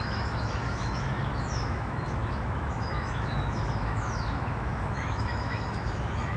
The Poplars Roseworth Avenue The Grove Stoneyhurst Road West Stoneyhurst Road The Quarry Park
Above the traffic noise of Matthew Bank
two women watch their children play
A man limps slowly by
perhaps anticipating icy steps to come
Blackbirds toss the leaf litter
beneath the ash trees
Small birds move through the trees and bushes
on the other side of the park